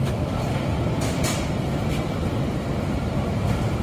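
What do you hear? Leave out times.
Steady low rumble of a supermarket's background hum, with a few faint clicks.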